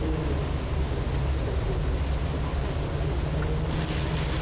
Kitchener Road, Takapuna, Auckland, New Zealand - water drips in lava cave
Crouched inside a lava cave, listening to drips fall from the ceiling, amidst the Fossil Forest
Auckland, New Zealand / Aotearoa, 6 August 2020